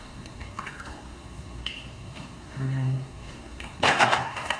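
Plastic molecular-model pieces clicking faintly as they are handled, then a loud clatter of plastic parts rattling in their plastic storage box as a hand rummages through them, starting about four seconds in. A brief hummed voice sound comes just before the clatter.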